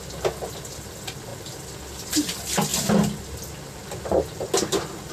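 Vegetables simmering in broth in a wok: liquid bubbling with scattered irregular pops and crackles, busier for about a second in the middle.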